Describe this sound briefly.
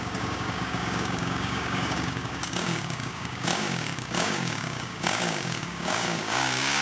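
Single-cylinder 500cc hill-climb motorcycles. One accelerates hard through the gears, its engine note rising and dropping back at each of several upshifts.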